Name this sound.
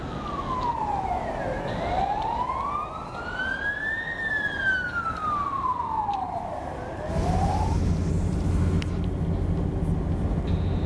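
ambulance siren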